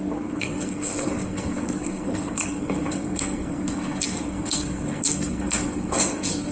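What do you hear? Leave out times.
Close-miked eating sounds: a person chewing prawn curry and rice, with irregular wet smacks and clicks of the mouth.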